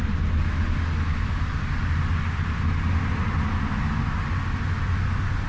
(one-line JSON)
{"title": "hoscheid, sound sculpture, lauschinsel", "date": "2011-06-02 15:34:00", "description": "A Part of the Hoscheid Klangwanderweg - sentier sonore is a sound sculpture entitled Lauschinsel. Here the listener can lay down on his back, place his head in between two wooden tubes and listen to the local ambience - here recorded without the new headphone application.\nmore informations about the Hoscheid Klangwanderweg can be found here:\nProjekt - Klangraum Our - topographic field recordings, sound sculptures and social ambiences", "latitude": "49.95", "longitude": "6.08", "altitude": "493", "timezone": "Europe/Luxembourg"}